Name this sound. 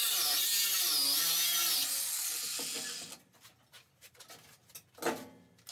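angle grinder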